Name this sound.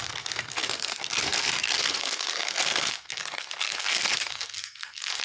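plastic wrapping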